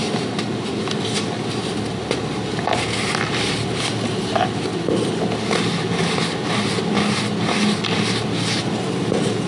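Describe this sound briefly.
Hands crushing and crumbling molded chunks of dried baking soda: soft crackling and crunching with scattered small snaps.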